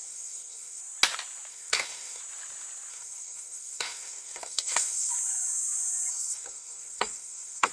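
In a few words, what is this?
chopping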